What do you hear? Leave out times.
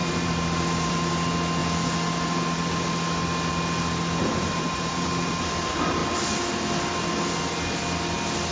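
D&S Quicksilver touchless car wash running in the bay.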